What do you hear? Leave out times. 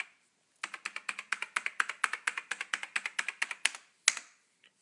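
Typing in rapid bursts on a Dell AT-101W mechanical keyboard with black Alps switches: quick runs of sharp key clacks.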